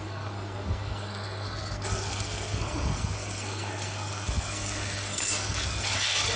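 A metal slotted spatula stirring and scraping thick frying onion masala in a metal kadhai, with a faint sizzle and a steady low hum underneath. Two louder scrapes of the spatula against the pan come near the end.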